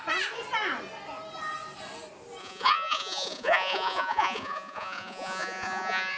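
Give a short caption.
Several young children's voices calling out together, sounding out the separate speech sounds of a word to spell it, with overlapping rising and falling calls.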